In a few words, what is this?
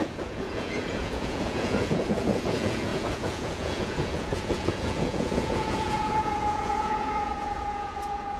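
freight train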